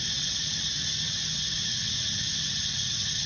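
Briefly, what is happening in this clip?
Steady chorus of insects droning in several high pitches at once, unchanging throughout, over a low rumble.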